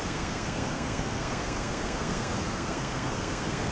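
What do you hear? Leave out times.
Steady pink noise used as a headphone frequency-response test.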